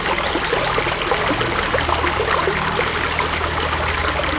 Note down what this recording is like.
Bird calls, Crowing sounds, The sound of water streams, Zoom H2n MS+XY